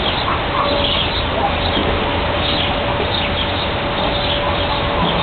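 Steady background hiss with a faint constant hum and scattered faint high chirps.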